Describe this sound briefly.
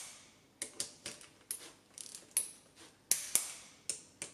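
Ratchet-head torque wrench clicking as it tightens camshaft-area bolts on a Subaru cylinder head. The sound comes in short runs of quick ratchet clicks, stroke after stroke.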